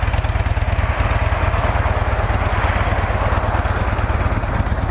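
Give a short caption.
A 2007 Harley-Davidson Street Bob's fuel-injected Twin Cam 96 V-twin idling through its factory exhaust.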